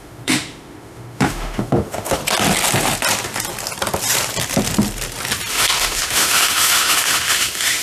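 A single sharp click, then dense crackling and tearing of plastic shrink wrap being pulled off a sealed Topps Chrome Black trading-card box.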